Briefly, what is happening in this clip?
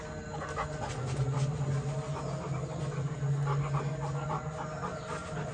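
German Shepherd panting, with scattered light ticks over a steady low hum.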